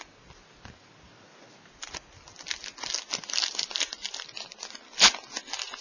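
Plastic wrapper of a trading-card pack crinkling as it is torn open, a dense run of crackles starting about two seconds in, with two loud sharp crackles near the end.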